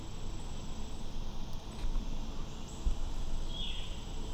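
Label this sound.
insects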